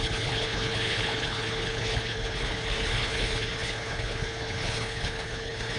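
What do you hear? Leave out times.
Sport motorcycle engine running at a steady cruising speed.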